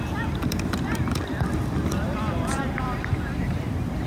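Distant shouts and calls from players and spectators across a soccer field, over a steady outdoor rumble, with a few sharp knocks; the loudest comes about one and a half seconds in.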